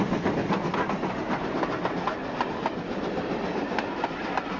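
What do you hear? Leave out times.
Passenger coaches of a steam-hauled train rolling past close by, the wheels clicking over the rail joints.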